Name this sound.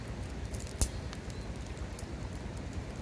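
fire crackle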